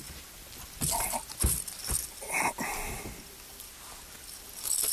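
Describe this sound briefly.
Handling noise of a freshly caught bass being landed and unhooked in a boat: a few sharp knocks and thumps against the boat.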